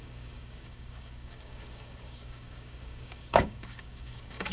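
A plastic glue bottle set down on the table with a single sharp knock about three and a half seconds in, followed by a few faint clicks of card stock being handled, over a low steady hum.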